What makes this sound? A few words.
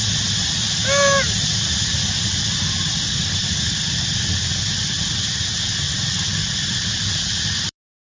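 forest ambience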